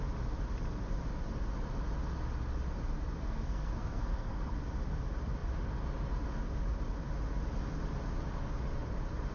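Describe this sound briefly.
Steady road and engine noise heard inside a moving car's cabin, mostly a low rumble.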